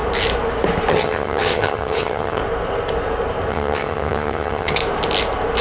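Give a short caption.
Scattered small clicks and light metal taps as a trigger shifter and brake lever are handled and tightened on a mountain bike handlebar.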